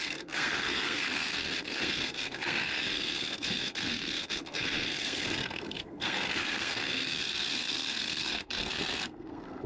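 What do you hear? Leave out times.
Turning tool cutting the inside of a large pine bowl spinning on a wood lathe: a loud, continuous rasping hiss of shavings peeling off.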